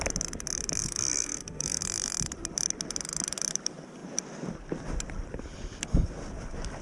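Sea water slapping and splashing against a fishing kayak's hull close to the microphone, with wind buffeting the mic. There are scattered knocks, with a stronger thump about six seconds in.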